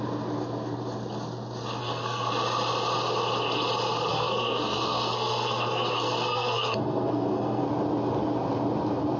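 Keurig K-Café pod coffee maker brewing a six-ounce cup: a steady pump hum with hissing. The sound gets louder about one and a half seconds in, and the higher hiss drops out suddenly about seven seconds in.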